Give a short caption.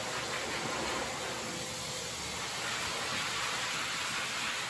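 Forced-air pet dryer blowing through a hose nozzle onto a dog's coat: a steady rushing hiss of air with a faint steady whine, swelling and easing slightly.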